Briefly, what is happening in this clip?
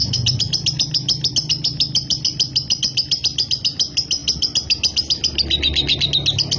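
Fischer's lovebird giving a long, rapid, shrill chattering trill, the extended 'ngekek' that fanciers call konslet.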